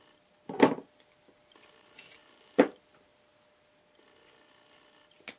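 Two short, sharp knocks about two seconds apart, with a few fainter clicks, as craft tools are set down and handled on the work surface.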